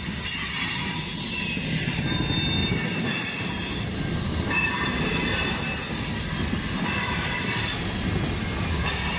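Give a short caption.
Freight cars of a CN freight train rolling steadily past: wheels rumbling on the rails, with many high-pitched steel wheel squeals held over the top.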